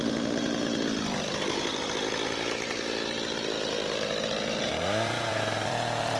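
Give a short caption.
Gasoline chainsaw engine running at a steady high speed.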